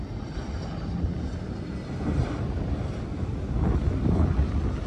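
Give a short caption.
Airbus A321neo jet engines on landing approach, a rumble that grows steadily louder as the airliner nears.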